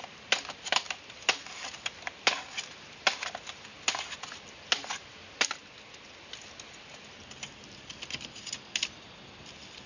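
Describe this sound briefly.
A knife chopping, cutting and splitting green bamboo on a wooden chopping block: irregular sharp knocks.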